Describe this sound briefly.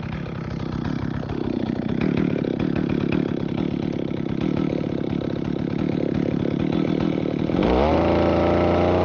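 Chainsaw running at full throttle.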